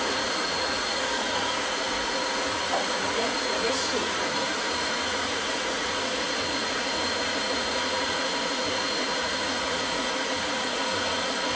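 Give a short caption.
Electric stand mixer running steadily, beating cake batter in its bowl.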